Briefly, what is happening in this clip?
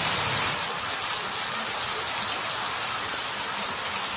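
Heavy monsoon rain pouring onto a flooded road, a steady hiss of drops hitting standing water.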